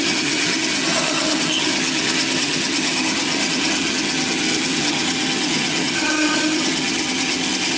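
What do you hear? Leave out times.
Anderson Stratos Pro CNC router running with a horizontal aggregate head fitted to its spindle, a steady machine hum over a hiss.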